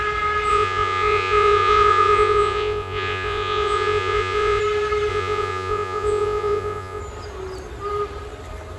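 Train horn sounding a long two-note chord, broken briefly about three seconds in and stopping about seven seconds in, then a short final blast. A low rumble of the train running lies underneath.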